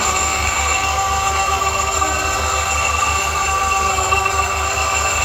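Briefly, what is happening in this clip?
Small 1.5-ton electric winch running steadily: a constant whine from its motor and gearing, with a low, even pulsing beneath it.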